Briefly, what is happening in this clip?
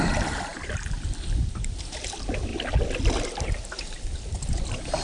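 Wind rumbling on the microphone.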